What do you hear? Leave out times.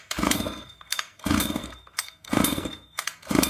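Small RC nitro engine being cranked by its pull-starter.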